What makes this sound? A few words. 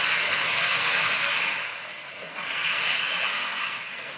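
steam locomotive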